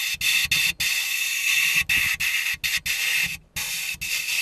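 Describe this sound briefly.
Sandblast gun in a blast cabinet hissing as it strips rust and paint from a tin toy boat's hull.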